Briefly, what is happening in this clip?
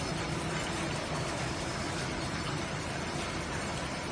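Automatic plastic cutlery packing machines running: a steady, dense mechanical clatter.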